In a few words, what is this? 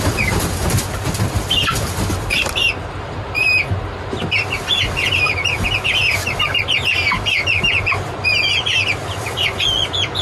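chicken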